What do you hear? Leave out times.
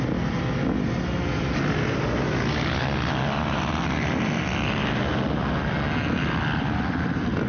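Motocross bike engines running together at the starting gate.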